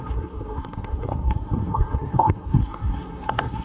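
Muffled rush and gurgle of river current heard through a submerged camera, with scattered small clicks and knocks.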